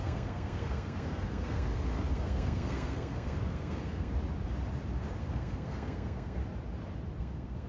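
New York City Subway R32 cars, Budd-built stainless steel, running past the platform at speed: a loud, steady rumble of wheels on rail that eases a little near the end.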